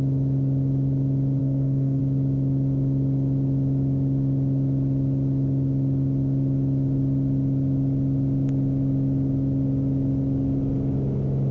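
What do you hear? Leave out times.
Beechcraft Bonanza's six-cylinder piston engine and propeller being run up to full takeoff power.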